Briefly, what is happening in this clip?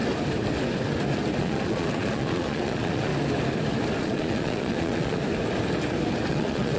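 Water pouring over a small concrete weir into a pool, a steady rush of churning white water.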